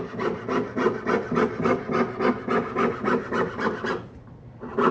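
Jeweler's saw cutting a stamped silver cross out of a sheet held on a wooden bench pin, the fine blade rasping in quick, even up-and-down strokes. The sawing stops for about half a second near the end, then picks up again.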